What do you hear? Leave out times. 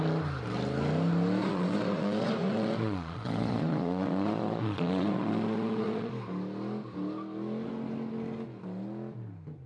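1929 Ford Model A gasser doing a burnout.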